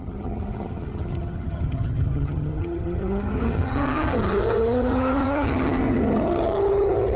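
Modified car's engine accelerating hard, its pitch climbing, dipping briefly at a gear change about four seconds in, then climbing again before dropping away near the end.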